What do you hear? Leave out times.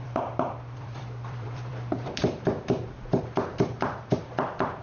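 Kitchen knife chopping vegetables on a plastic cutting board.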